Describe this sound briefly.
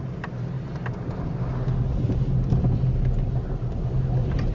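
Car engine running at low speed on a rough dirt track, heard from inside the cab.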